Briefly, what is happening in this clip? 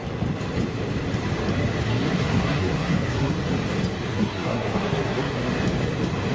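Long passenger train's coaches rolling past at close range: a steady loud rumble with the wheels clattering over the rail joints.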